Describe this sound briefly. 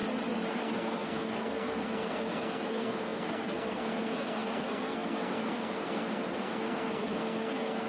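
A ferry running under way: the steady rush of its churning propeller wake over a constant engine hum.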